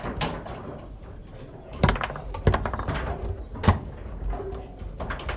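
Foosball in play: hard clacks of the ball being struck by the plastic player figures and knocking off the table, with lighter rattles of the rods between them; the sharpest knocks come about one and a half, two and a half and three and a half seconds in.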